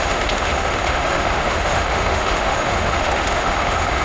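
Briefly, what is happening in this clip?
Farm tractor engine running steadily.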